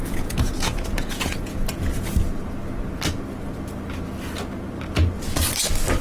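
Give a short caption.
Light clicks of trading cards being handled and set down.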